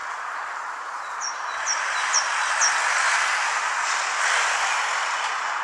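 Four short high chirps from a grey-headed goldfinch, about half a second apart, over a steady broad background rush that swells slightly partway through.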